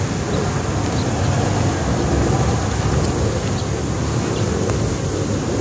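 Honey bee colony buzzing steadily around its exposed comb.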